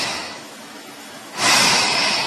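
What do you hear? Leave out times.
A person breathing close to the microphone: a soft breath.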